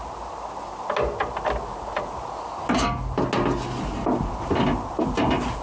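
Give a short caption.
A run of irregular knocks and clatters of hard objects being handled and set down, as in putting tools and parts away.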